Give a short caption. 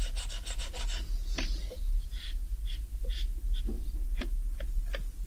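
Alcohol wipe rubbed briskly over the plastic case and keycaps of an HHKB Professional 2 keyboard, scrubbing in spells of fast back-and-forth strokes.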